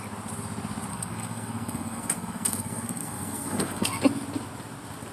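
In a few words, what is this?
broom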